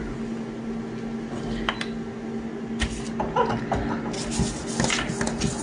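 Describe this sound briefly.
Office photocopier humming steadily while paper rustles and a few knocks sound as the original is laid on the scanner glass.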